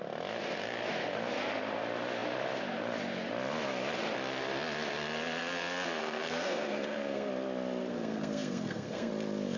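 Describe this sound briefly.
A Honda TRX450R sport quad's single-cylinder four-stroke engine, with a full DASA Racing exhaust, revving up and down again and again.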